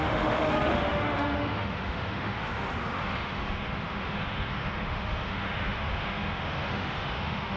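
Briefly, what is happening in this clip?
Widebody twin-jet airliner engines running on departure.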